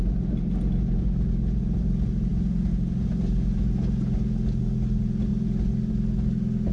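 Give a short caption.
Jeep Wrangler TJ engine running at a steady pace at low speed off-road, heard from inside the cabin.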